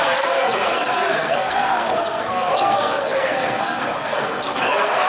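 Live game sound on an indoor hardwood basketball court: a ball being dribbled, with short sharp knocks, over a bed of crowd chatter. The crowd grows louder about four and a half seconds in.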